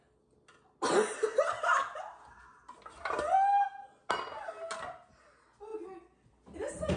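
Young women laughing and shrieking, with a sudden clatter and a couple of sharp knocks from a metal muffin pan being handled.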